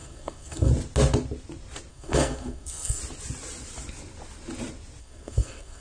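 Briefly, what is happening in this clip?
Hands squeezing and handling a giant rubber stress ball, making soft handling noises. A few sharp louder sounds come through.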